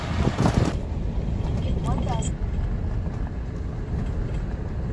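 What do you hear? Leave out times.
Turbo Cummins diesel pickup driving on a gravel road, heard from inside the cab: a steady low engine and road rumble.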